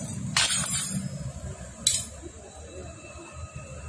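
Small metal motorcycle-engine parts clinking against each other as they are handled and fitted. A few sharp clinks, the loudest about a second in, another about two seconds in.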